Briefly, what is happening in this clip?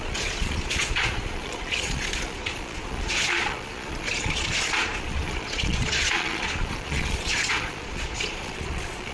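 A bundle of freshly silver-plated pieces being dipped and swished through buckets of rinse water.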